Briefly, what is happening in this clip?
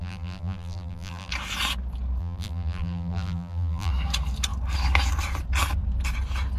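A person slurping noodles and chewing, close to the microphone.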